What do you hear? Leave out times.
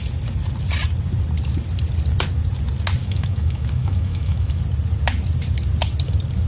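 Paper and small crafting materials handled at a desk, with scattered light clicks and soft rustles over a steady low hum.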